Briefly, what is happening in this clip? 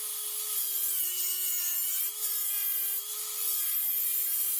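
Dremel rotary tool spinning up and cutting through rubber marine exhaust hose to trim it to fit, a high steady whine with a harsh grinding hiss.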